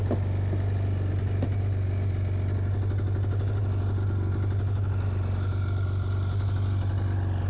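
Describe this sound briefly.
2004 Polaris RMK 800 snowmobile's two-stroke twin engine idling steadily while the sled stands still.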